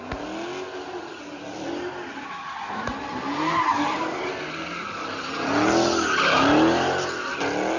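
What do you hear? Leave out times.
A car spinning its tyres in a pit, its engine revving up and down over and over over continuous tyre squeal.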